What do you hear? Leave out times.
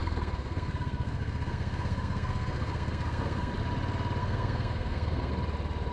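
Royal Enfield Classic 350's single-cylinder engine running steadily under way as the bike picks up speed, a low pulsing thump.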